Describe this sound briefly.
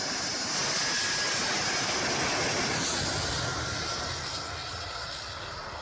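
Jet dragster's jet engine at full thrust with the afterburner lit, launching and running down the drag strip.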